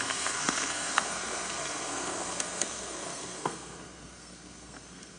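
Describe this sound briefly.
HO-scale KiHa 110 model railcar running on sectional track. The rolling hiss fades as it slows to a stop, with scattered clicks over the rail joints.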